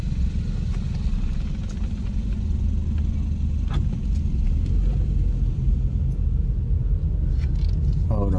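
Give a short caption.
Car engine idling, a steady low hum heard inside the car's cabin, with a few sharp clicks and taps scattered through.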